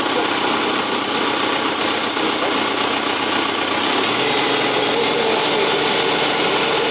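Diesel tractor engine running steadily, hitched to a trailed grape harvester. It grows a little louder about four and a half seconds in.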